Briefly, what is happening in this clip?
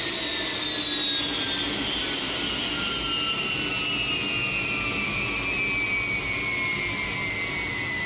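Boeing 757-300's jet engines spooling down after shutdown.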